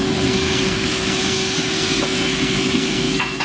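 Thin-sliced deer meat sizzling loudly in a hot frying pan, stirred with a wooden spatula. About three and a half seconds in comes a short clatter, and the sizzle eases a little.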